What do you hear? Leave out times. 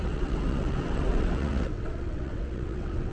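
Street traffic with heavy vehicles.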